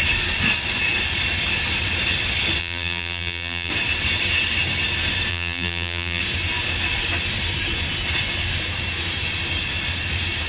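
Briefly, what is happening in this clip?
Loaded rock hopper cars of a freight train rolling through a curve, their wheel flanges squealing against the rail in several steady high tones over a low rumble.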